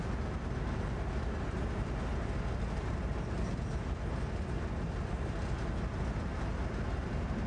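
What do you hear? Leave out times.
Steady deep rumble inside the cab of a moving Class 47 diesel locomotive: its Sulzer V12 engine running, together with the wheels on the rails.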